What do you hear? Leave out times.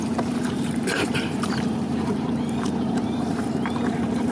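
A green nylon ring net being handled in a wooden boat: rustling and a couple of sharp knocks against the wooden hull.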